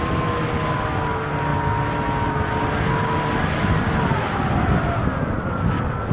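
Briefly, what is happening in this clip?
Bixler 3 RC plane's electric motor and propeller whining over wind rush on the onboard camera, the pitch shifting as the throttle is worked on the landing approach.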